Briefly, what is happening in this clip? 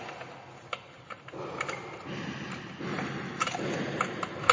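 Screwdriver working the screws on an Usha ceiling fan's motor plate, with scraping and rubbing as the screws and fan parts are handled and scattered sharp metal clicks, a few of them louder.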